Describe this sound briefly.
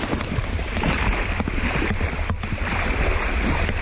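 Rubber boots sloshing and splashing through ankle-deep water with each step, over the hiss of heavy rain on the water and wind rumbling on the microphone.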